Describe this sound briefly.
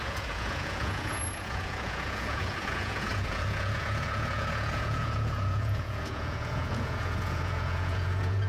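Safari jeep engine running steadily as it drives along a dirt track, heard from on board.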